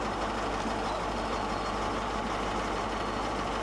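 Class 43 HST power car's diesel engine idling steadily at close range.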